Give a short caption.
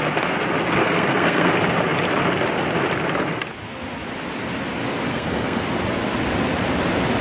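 Rain falling with a steady hiss and many close, sharp drop taps.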